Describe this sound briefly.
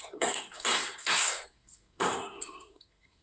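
Close-up eating sounds.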